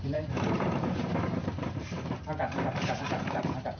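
Crinkling and rustling of a black plastic polybag of soil being handled, with indistinct voices talking at times.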